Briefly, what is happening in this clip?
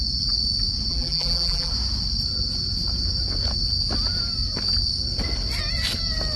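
Insects chirring in one steady high-pitched drone, over a low rumble.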